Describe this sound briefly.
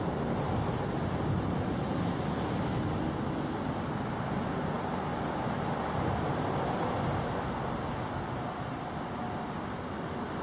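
Steady outdoor background rumble and hiss of distant road traffic, with faint engine tones coming and going.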